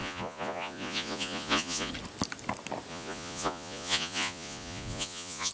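A mini pig chewing: a run of irregular, crunchy clicks and crackles.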